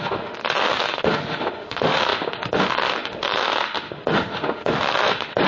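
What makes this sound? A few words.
fireworks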